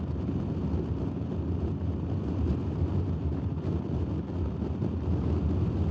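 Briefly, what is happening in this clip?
Honda Forza scooter under way.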